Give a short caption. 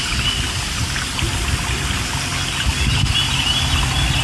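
Outdoor ambience: a low steady rumble.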